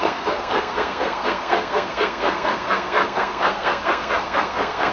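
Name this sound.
steam locomotive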